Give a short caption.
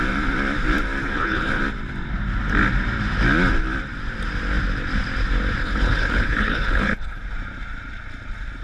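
Honda CRF450 dirt bike's single-cylinder four-stroke engine heard from the rider's helmet camera, revving up and down repeatedly while the bike is ridden hard, with wind noise over the microphone.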